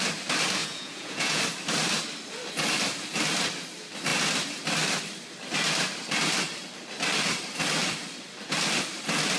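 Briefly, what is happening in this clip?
CSX diesel freight locomotive sounds its air horn in two blasts.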